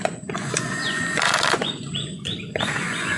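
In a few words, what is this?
toy excavator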